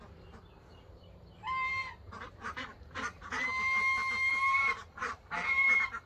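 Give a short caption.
Domestic geese honking.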